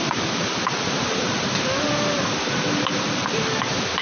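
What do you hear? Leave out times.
Kitchen knife chopping garlic on a wooden cutting board.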